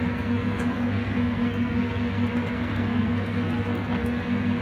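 Steady whir of a commercial kitchen extractor fan with a constant low hum, plus a few faint light ticks from a wooden spoon stirring in a metal pan.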